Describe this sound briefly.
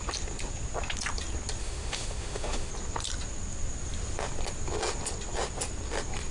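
Close-miked chewing and mouth sounds of a person eating rice and curry by hand, with many small wet clicks and smacks scattered throughout, along with fingers mixing rice on the plate. A faint steady high whine runs underneath.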